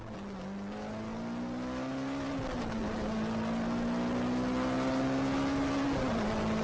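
Car engine accelerating through the gears: its pitch climbs steadily, drops at an upshift about three seconds in and again about six seconds in, then climbs again, getting louder over the first few seconds.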